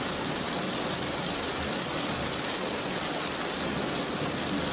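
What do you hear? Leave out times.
Steady rain with rolls of thunder.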